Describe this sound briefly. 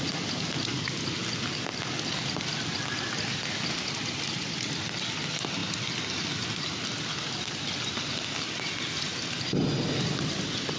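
Rain pattering and dripping on forest leaves: a steady hiss with many scattered sharp drops.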